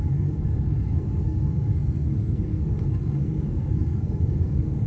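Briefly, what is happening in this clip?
Steady low rumble of a jet airliner rolling along the runway, heard inside the cabin, with a faint steady whine above it.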